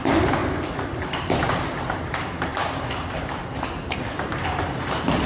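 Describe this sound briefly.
Table tennis rally: the celluloid ball clicking off paddles and the tabletop in an irregular back-and-forth run of sharp pocks.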